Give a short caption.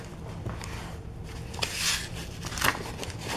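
Paper rustling and crinkling as sheets of an invoice are handled and their pages turned.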